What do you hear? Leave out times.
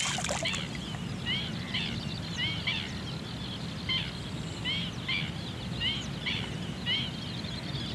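Birds calling over the water.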